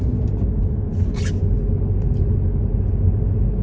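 Steady low rumble of a car's engine and tyres on the road, heard from inside the moving car's cabin at cruising speed.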